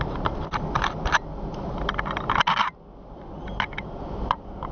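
Low steady rumble of go-karts running, overlaid by sharp clicks, rattles and scrapes. The rumble drops out suddenly about three seconds in, then slowly builds back up.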